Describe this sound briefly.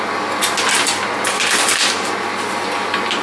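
Marinated meat sizzling in a hot cast-iron grill pan.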